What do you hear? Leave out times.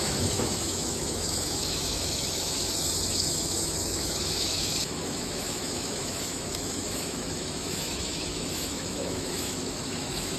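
Egg pakoras deep-frying in a large karahi of hot oil, a steady bubbling sizzle.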